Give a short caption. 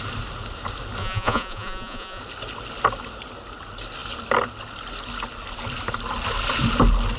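Whitewater rushing and splashing against a fishing kayak's hull as it is paddled out through the surf, with the irregular splash of double-bladed paddle strokes.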